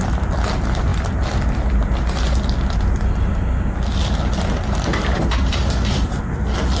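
Soft rustling and scattered faint clicks from hands handling a patient's head and neck on a chiropractic table, over a faint steady low hum.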